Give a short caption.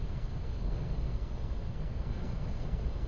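Steady low rumbling noise with a few short clicks.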